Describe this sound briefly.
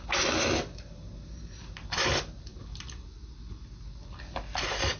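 Close-miked eating of chewy jjolmyeon noodles.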